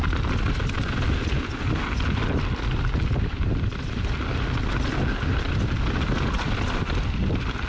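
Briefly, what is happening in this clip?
Mountain bike riding fast down a dirt and rock trail: a steady rumble of tyres and bike over the rough ground, with wind buffeting the microphone.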